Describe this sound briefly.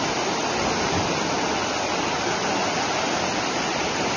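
River rapids rushing steadily, white water churning over and around rocks.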